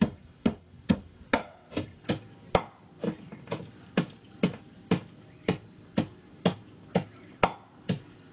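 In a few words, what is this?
mortar and pestle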